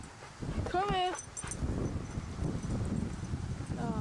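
One short, high-pitched voice call about a second in, rising then held, from a person calling a dog back, over a low rustling background.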